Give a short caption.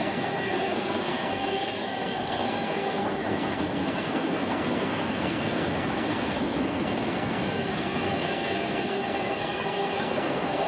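Freight train of tank cars and hopper cars rolling past close by: a loud, steady rumble and clatter of steel wheels on the rails.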